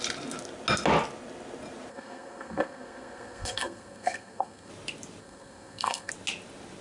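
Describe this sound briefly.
Scattered clinks and knocks of kitchen utensils and dishes being handled, at an uneven pace.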